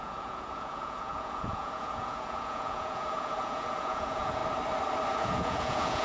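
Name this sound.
train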